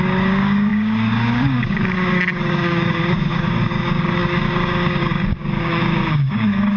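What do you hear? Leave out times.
Suzuki Hayabusa's inline-four engine heard from a bike-mounted camera while riding, with wind rushing over the microphone.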